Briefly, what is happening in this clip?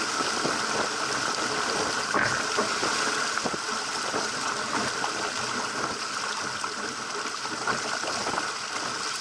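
Water rushing and splashing along the hull of a Pacer sailing dinghy as it beats through choppy waves, a steady hiss.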